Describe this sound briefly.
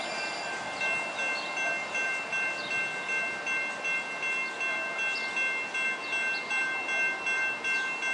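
A LYNX light-rail train running through a street grade crossing, its wheels rumbling past.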